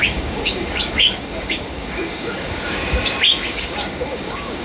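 Caged songbird chirping: short, sharp, falling notes repeated about every half second, a few of them louder.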